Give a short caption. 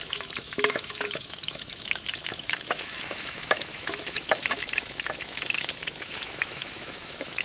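Battered pork ribs deep-frying in hot oil in a large wok: a steady sizzle full of sharp crackles as the batter hits the oil.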